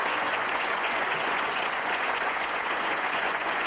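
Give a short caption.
Studio audience applauding steadily, a dense clatter of many hands clapping.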